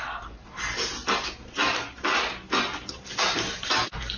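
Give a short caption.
Close-miked wet chewing and slurping of enoki mushrooms.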